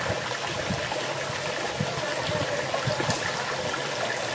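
Low, steady trickle of running water with no break.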